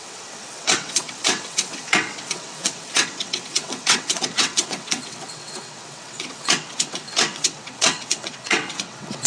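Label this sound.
gear shifter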